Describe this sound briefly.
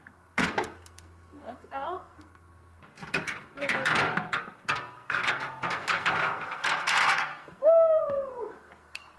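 Scattered clicks and taps of a flathead screwdriver turning out the plastic quarter-turn fasteners of a car's under tray.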